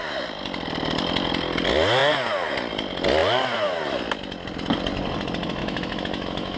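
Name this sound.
chainsaw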